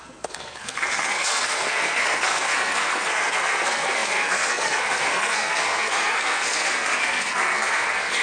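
Audience applauding, swelling to full strength about half a second in and holding steady.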